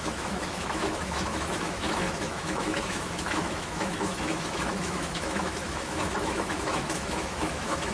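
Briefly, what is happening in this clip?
Steady rain falling, an even hiss with many single drops striking sharply on a surface throughout.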